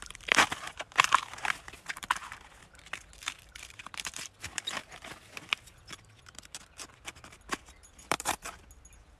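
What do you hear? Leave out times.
Husk sheaths being peeled and torn off a freshly cut bamboo shoot by hand: a run of irregular crackling, tearing and snapping.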